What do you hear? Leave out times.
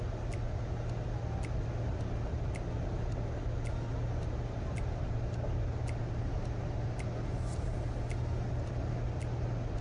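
Steady rumble of a car's engine and tyres, heard from inside the cabin while driving.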